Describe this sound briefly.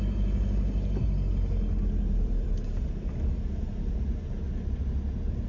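Off-road vehicle driving.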